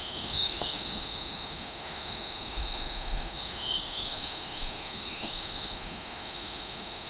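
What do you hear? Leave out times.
Steady outdoor insect chorus, a continuous high-pitched drone that does not change.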